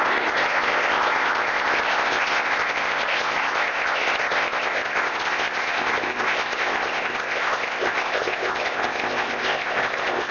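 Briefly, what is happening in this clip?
An audience applauding steadily and at length, a dense, even clapping that keeps going without a break.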